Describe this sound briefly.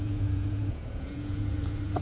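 Doosan DNM 5700L vertical machining center drilling with a 1/2-inch Kennametal GOdrill at 3280 RPM, with through-spindle coolant on.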